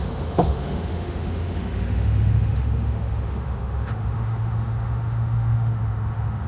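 Two sharp thumps as a pickup truck rolls over the rails of a railroad grade crossing, then a low, steady engine rumble.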